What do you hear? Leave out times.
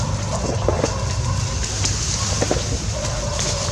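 Scattered short animal calls and drawn-out tones over a steady high hiss, with a few sharp clicks.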